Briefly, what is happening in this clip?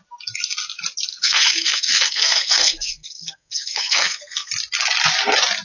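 Foil hockey-card pack being opened, its wrapper crinkling and crackling in two long stretches, with a few soft rustles before.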